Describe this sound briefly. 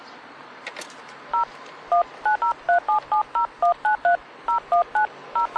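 Keypad of a public payphone being dialled.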